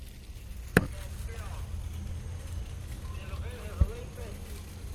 San Sebastián, San José, Costa Rica - Adelante, doña Elizabeth (Antiguo Hipermás)
A taxi in the parking lot, waiting for instructions